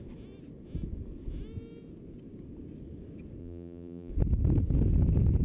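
Hard wind buffeting the camera microphone, a steady rumble that gusts much louder about four seconds in.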